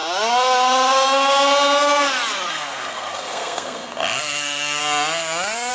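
Zenoah G320 two-stroke engine of a 1/5-scale HPI Baja SS RC car, through a Dominator tuned pipe, revving hard to a high scream and holding there. About two seconds in its pitch falls away, and after about four seconds it revs up again in two steps to full speed. It is running slightly lean on the high-speed needle.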